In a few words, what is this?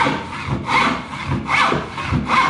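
hand saw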